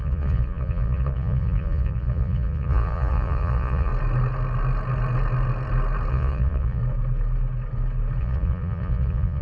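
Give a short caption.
Wind buffeting the microphone of a handlebar-mounted action camera on a mountain bike moving along a paved road, a steady, loud low rumble mixed with tyre noise.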